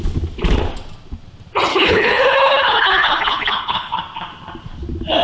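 A person's voice making a drawn-out, rough, gargle-like noise, starting about one and a half seconds in and lasting about three seconds, after a couple of low thuds.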